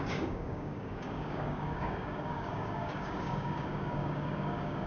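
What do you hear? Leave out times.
U.S. Elevator hydraulic elevator car starting its run down.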